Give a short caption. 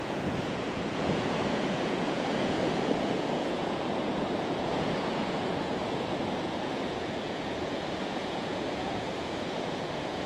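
Ocean surf breaking and washing onto a sandy beach.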